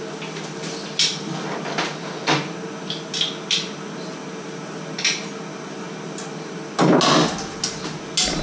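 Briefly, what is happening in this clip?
Kitchen handling sounds: scattered clicks, knocks and clatters of utensils, a cutting board, pots and cupboard doors.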